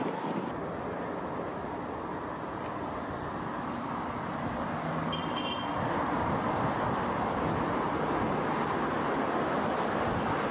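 Steady road traffic noise from passing cars, growing louder about six seconds in, with a brief high tone a little after the middle.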